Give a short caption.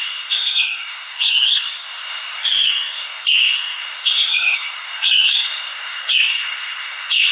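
Osprey calling.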